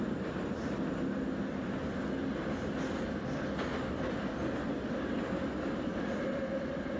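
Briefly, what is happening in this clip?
Metro train running through a tunnel, heard from inside the car: a steady rumble of wheels on rail with a motor whine and faint clicking from the track.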